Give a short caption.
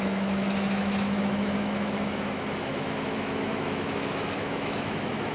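Scania K230UB city bus heard from inside the passenger cabin on the move: its 9-litre five-cylinder diesel gives a steady drone that climbs slowly in pitch as the bus gathers speed.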